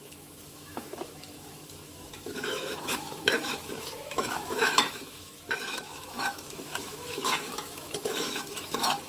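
Ghee sizzling in a pressure cooker with fried whole spices and green chillies. From about two and a half seconds in, a metal ladle scrapes and stirs the tempering in repeated strokes.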